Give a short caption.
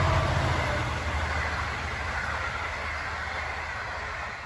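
V/Line passenger train passing close at speed.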